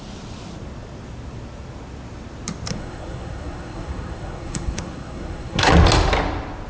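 A few faint clicks, then a door being opened with a short clatter of latch and handle about six seconds in.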